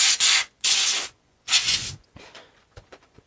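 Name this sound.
scrubbing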